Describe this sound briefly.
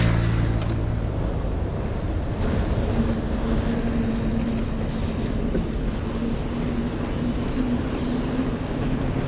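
Road traffic heard from a moving bicycle.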